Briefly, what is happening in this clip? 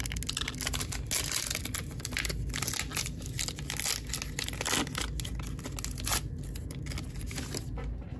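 Baseball card pack wrapper being torn open and crinkled by hand.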